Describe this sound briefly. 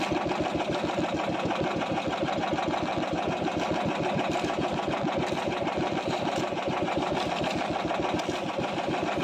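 Small boat engine running steadily at an even speed, with a fast, regular beat.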